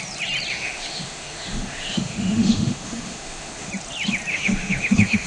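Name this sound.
birds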